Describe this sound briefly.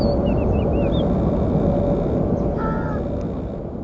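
Steady distant jet roar of a Boeing 777-300 climbing away after takeoff, with crows cawing now and then and smaller birds chirping in quick bursts.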